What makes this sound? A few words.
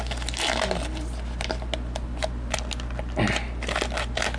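card wrapper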